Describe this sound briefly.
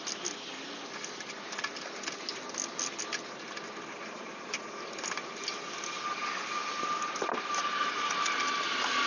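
Hand tools working on the rocker-arm valve gear of an OMC 235 marine V8 (a Ford 351 Windsor) during teardown.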